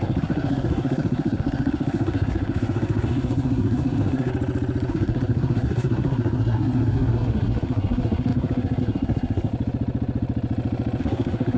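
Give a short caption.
Yamaha XT250's single-cylinder four-stroke engine running steadily under way.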